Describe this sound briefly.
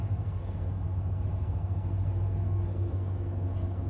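Steady low engine and road drone of a moving vehicle, heard from inside its cabin.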